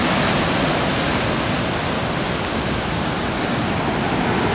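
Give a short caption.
Ocean surf breaking and washing over a rocky shore.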